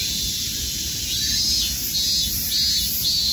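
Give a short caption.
Cicadas singing in a summer forest, a steady high shrill.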